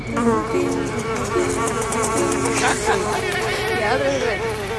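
Buzzing of a fly, a steady drone whose pitch wavers up and down, taking over about half a second in.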